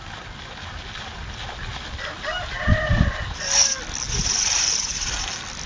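A rooster crows once, about midway through. It is followed by a high, rapidly pulsing buzz lasting about two seconds, with a few dull low thumps around the crow.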